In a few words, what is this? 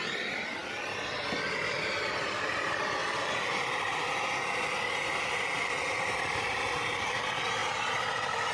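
gas torch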